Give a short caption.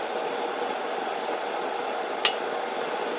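Aerosol spray-paint can spraying in short hissing bursts, with a few sharp clicks in between.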